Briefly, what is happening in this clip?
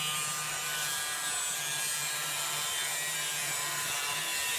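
Angle grinder with a cut-off disc cutting into a steel drum.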